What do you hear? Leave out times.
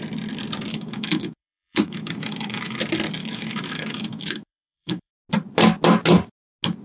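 Small magnetic balls snapping together, in quick runs of sharp clicks as pieces are pressed into place.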